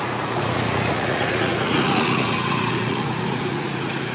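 A motor vehicle's engine hum that grows louder to a peak about halfway through and then eases off, as the vehicle goes by.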